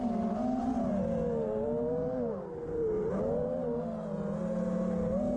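FPV quadcopter's brushless motors and propellers whining in flight, the pitch rising and falling with the throttle. The throttle eases off briefly about two and a half seconds in, the whine dropping in pitch and level, then comes back up.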